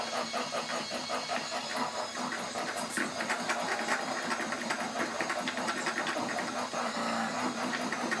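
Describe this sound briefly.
Electric hand mixer running, its beaters whirring through cake batter in a stainless steel bowl with a steady, fast rattle.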